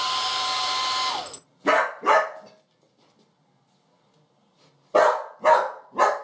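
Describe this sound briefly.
Hand-held hair dryer blowing steadily.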